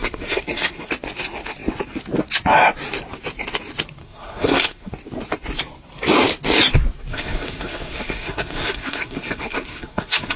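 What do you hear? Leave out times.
Noodles being slurped and chewed, close to the microphone: a series of loud short slurps, some in quick succession, with quieter chewing sounds between them.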